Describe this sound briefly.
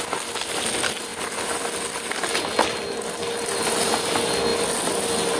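Bagless upright vacuum cleaner running with a steady motor whine while it sucks up loose shredded stuffing and bits from a carpet.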